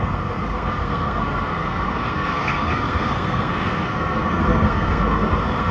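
Motorcycle engine running as the bike rides along a paved street, with steady road and wind noise.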